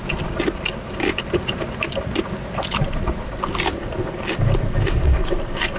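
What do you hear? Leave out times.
Close-miked chewing of a mouthful of raw watercress and rice: irregular small crunches and wet mouth clicks.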